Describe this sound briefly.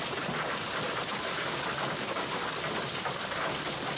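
Heavy, wind-driven rain from a severe thunderstorm: a steady loud hiss with a dense patter of drops striking surfaces.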